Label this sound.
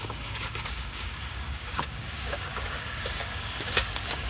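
paper clip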